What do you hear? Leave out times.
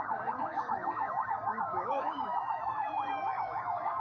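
Several police motorcycle sirens sounding at once.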